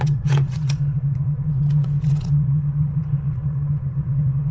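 A few small metallic clicks and clinks of costume jewellery being handled, bunched in the first second and again around two seconds in, over a steady low hum.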